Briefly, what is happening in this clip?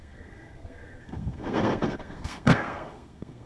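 Handling and movement noise from someone shifting about in a cramped attic.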